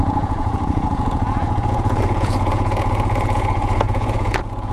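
Royal Enfield Himalayan's 411 cc single-cylinder engine running steadily under way, with its low thumping pulse. Two sharp clicks come near the end, the second followed by a brief dip in the engine sound.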